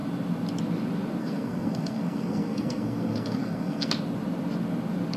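Light, irregular clicks of typing on a keyboard, a handful of taps at uneven moments, over a steady low hum.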